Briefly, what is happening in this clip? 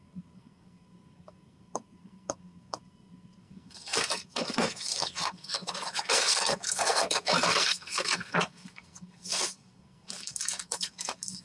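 Foil trading-card packs of Upper Deck hockey cards being handled and torn open one after another.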